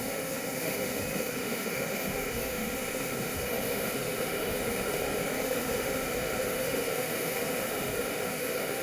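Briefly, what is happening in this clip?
Brazing torch flame burning with a steady rushing noise while brazing a copper refrigerant line onto a replacement freezer compressor.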